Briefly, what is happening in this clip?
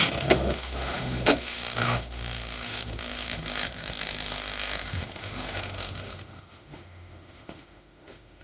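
A few clicks and two sharp knocks.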